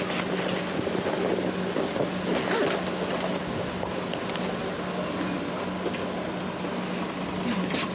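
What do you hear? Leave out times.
A steady low mechanical hum.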